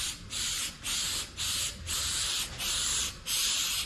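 Aerosol can of Flex Seal liquid rubber spraying onto a tire sidewall in a quick series of short hissing bursts, about two a second.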